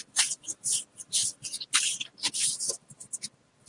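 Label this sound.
trading cards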